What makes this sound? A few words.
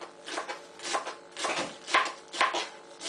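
knife chopping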